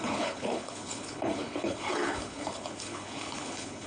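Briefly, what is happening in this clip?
A drinking glass clinking and knocking against mixing bowls as flour is scooped out with it, while hands work soft dough in a glass bowl.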